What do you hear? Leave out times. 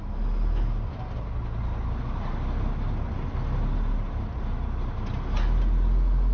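Cummins 6CTA8.3 turbo diesel of an M936A2 wrecker truck running on the road, heard from inside the cab.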